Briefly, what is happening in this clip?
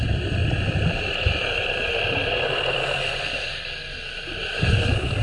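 Remora Solo rotary hull-cleaning brush running underwater against a boat hull, a steady high motor whine over a wash of scrubbing noise.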